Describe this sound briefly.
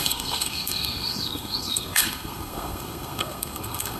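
Woodland with a campfire crackling in sparse clicks and a bird calling in short repeated chirps.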